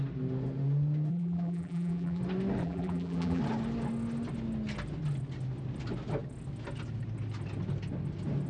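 Car engine under hard acceleration: its pitch climbs steadily for about five seconds, then drops suddenly as the revs fall, and it runs on at lower revs. Scattered short knocks and clatter sound through it.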